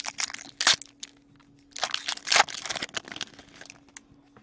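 Clear plastic card sleeve crinkling and rustling as trading cards are handled, in two spells of rustling with a sharp click about a second in.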